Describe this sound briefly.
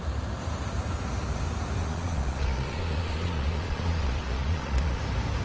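Diesel shunting locomotives moving through a rail yard: a steady low engine rumble.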